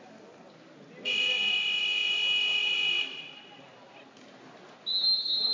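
A loud, steady buzzer sounds for about two seconds, then about five seconds in a referee's whistle blows shrilly, over the low echoing noise of the pool hall during a water polo match.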